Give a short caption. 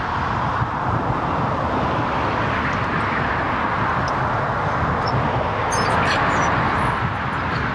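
Steady wind and road noise on a bike-mounted GoPro while riding.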